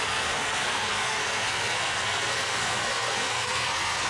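Farm tractor's diesel engine running hard and steady under full load while dragging a weighted pulling sled down a dirt track.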